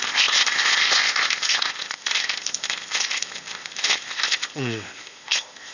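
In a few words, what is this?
crinkling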